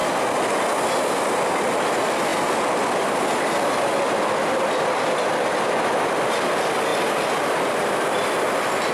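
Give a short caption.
CTA 3200-series 'L' rail cars rolling along the elevated track past the platform: a loud, steady rush of wheel and rail noise.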